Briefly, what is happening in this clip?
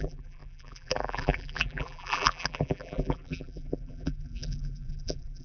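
Underwater sound picked up by the camera: a low rumble of moving water with scattered clicks and knocks.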